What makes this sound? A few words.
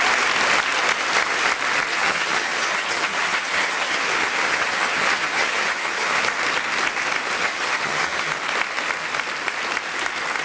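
applause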